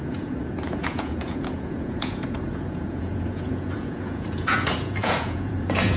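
Scattered clicks and taps on a hardwood floor as a Moluccan cockatoo handles a plush toy puppy with its beak and feet, lifting it and dropping it back down. The taps are sparse at first, then thicken into louder knocks about four and a half seconds in, the sharpest a single knock, with more in a cluster near the end.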